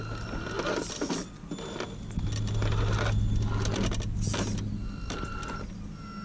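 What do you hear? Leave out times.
Axial SCX10 RC rock crawler's electric motor and geared drivetrain whirring and humming as it crawls over rocks, speeding up and easing off, with several short higher whines. Tyres and loose stones click and crunch under it.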